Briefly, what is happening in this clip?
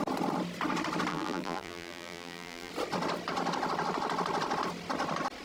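Ceramic wall tiles being pressed and rubbed back and forth into cement mortar by hand.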